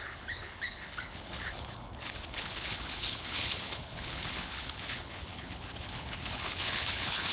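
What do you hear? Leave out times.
Shetland sheepdogs running flat out through dry fallen leaves: a crackling rustle that swells and fades as they race past.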